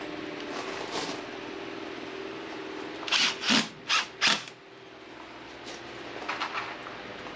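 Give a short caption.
Cordless DeWalt drill driving screws into wood in short bursts.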